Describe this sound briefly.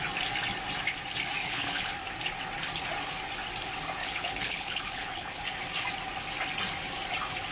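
Water running steadily from a bathroom sink tap, the stream splashing onto a small puppy and the hand holding it and into the basin.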